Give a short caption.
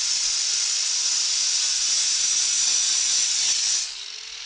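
Angle grinder with a cut-off wheel cutting through the steel wire of a cattle panel.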